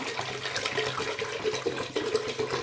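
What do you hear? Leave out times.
Water pouring into the stainless steel base of a couscoussier, filling it for steaming.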